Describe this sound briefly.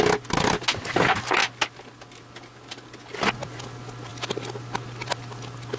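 Pliers crimping the thin copper tube walls of a radiator core back together.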